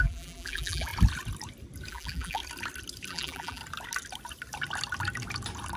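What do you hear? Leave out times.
Liquid squeezed by hand from a cloth bundle, dripping and trickling into a terracotta bowl as many small drips.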